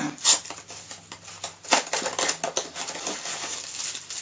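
Crinkling and crackling of WWE Mystery Minis blind-box toy packaging being handled and opened by hand, with two louder crackles about half a second and two seconds in.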